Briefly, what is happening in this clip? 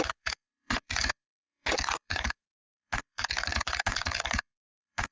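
Computer keyboard typing in short bursts of quick keystrokes, with complete silence in the gaps between bursts.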